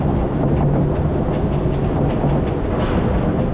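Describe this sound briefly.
Go-kart driving around an indoor track, heard from on board: a steady rumble and rattle from the kart with its motor running.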